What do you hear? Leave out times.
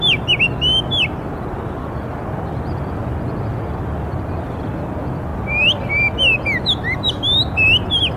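Oriental magpie-robin singing.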